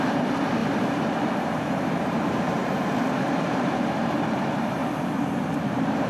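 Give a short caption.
Caterpillar 320C L tracked excavator's diesel engine running steadily under load while its boom and bucket work.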